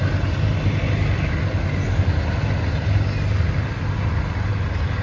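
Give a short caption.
Diesel-electric locomotive (aging GE GEA-class No. 4528) running under power as it pulls its train away, a deep steady engine hum that fades slowly as it draws off.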